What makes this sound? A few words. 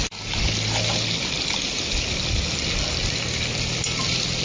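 background noise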